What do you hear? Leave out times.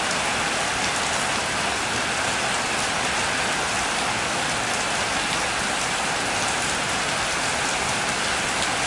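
Steady rain falling on an iron roof and wet paving, a constant hiss with scattered drop ticks.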